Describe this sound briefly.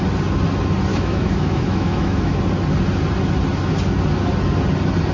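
Rotary flatbread oven running with a steady low rumble.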